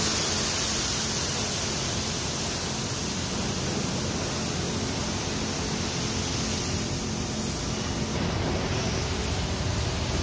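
Self-serve car wash high-pressure wand spraying water: a steady hiss that starts suddenly, with a low rumble underneath.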